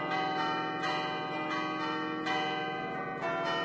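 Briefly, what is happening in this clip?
A concerto of ten church bells in A, cast by Barigozzi in 1950, played by hand from a wooden-lever keyboard in the tower: a fast, unbroken allegrezza, the traditional festive bell tune, with quick overlapping strokes that ring on into each other.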